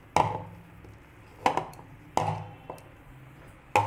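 A bowl knocking against the table at uneven intervals as a chocolate-biscuit dough is kneaded in it by hand: four sharp knocks and a smaller one between them.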